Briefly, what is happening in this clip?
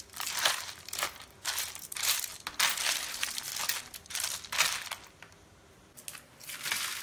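Metal ladle stirring a chicken-feet salad with ice cubes in a plastic bowl.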